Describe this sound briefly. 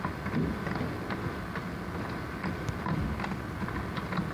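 Modified Miele W1 toy washing machine running a rinse, with water in the drum as it turns.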